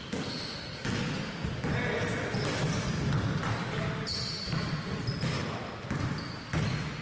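Basketball bouncing on a hardwood court during live play, repeated sharp thuds amid the general bustle of the game, with a few short high squeaks.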